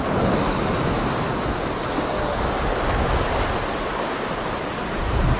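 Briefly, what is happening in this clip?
Sea surf breaking and washing against a rocky shoreline, with wind buffeting the microphone.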